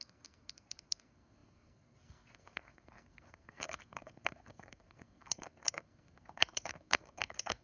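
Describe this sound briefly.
Nail polish brush and cap pumped up and down in a small glass bottle.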